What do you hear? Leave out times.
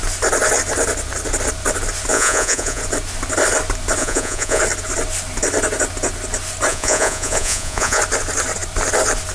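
Sailor 1911 Large fountain pen's 21-karat gold nib writing quickly on paper: a fast run of short, irregular pen strokes.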